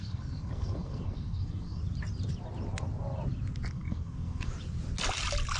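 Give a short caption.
Open-air lake ambience.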